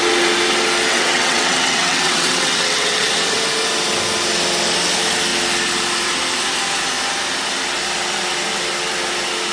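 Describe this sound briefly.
iRobot Roomba e5 robot vacuum running across a wooden floor: the steady hum and hiss of its motors.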